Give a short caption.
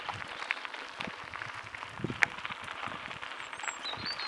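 Mountain bike tyres rolling over a dirt and gravel trail: a steady gritty rolling noise dotted with many small clicks and rattles.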